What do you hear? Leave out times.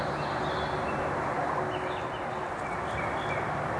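Several faint, short, high bird calls scattered over a steady background hiss in woodland.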